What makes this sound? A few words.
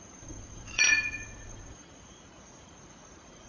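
pouring water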